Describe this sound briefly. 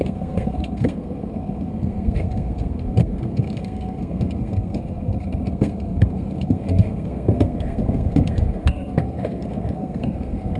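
Small open boat drifting at sea: a steady low rumble of wind and water against the hull, with scattered small knocks and rattles in the boat.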